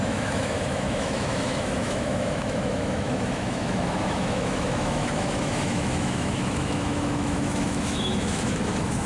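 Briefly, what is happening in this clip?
Car engines idling and moving off slowly, a steady low rumble mixed with street traffic noise.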